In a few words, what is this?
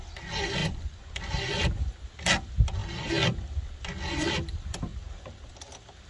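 file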